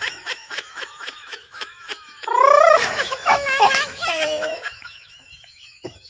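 A boy laughing: quick giggling pulses, then a louder run of high, rising shrieking laughs about halfway through, dying away near the end.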